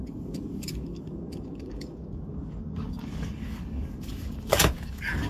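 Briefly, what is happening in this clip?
Clunks and knocks with stretches of rustling as the steel jack, spare tire, foam spare-tire tray and felt padding are unbolted and lifted out of a car trunk by hand.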